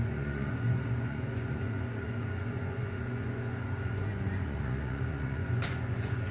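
A steady low hum with a faint thin whine above it, and two short sharp clicks near the end.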